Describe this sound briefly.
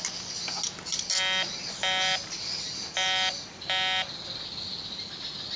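MD-9020C metal detector beeping.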